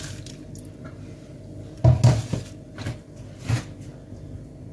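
Kitchen handling sounds: a few dull knocks of utensils and dishes being moved on the worktop, the loudest about two seconds in and two smaller ones after it, over a faint steady hum.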